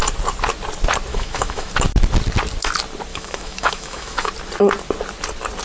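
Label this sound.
noodle slurping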